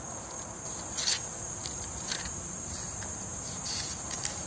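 Steady high-pitched chorus of insects, one even buzz with no break, with a few brief rustles about a second in, around two seconds in and near the end.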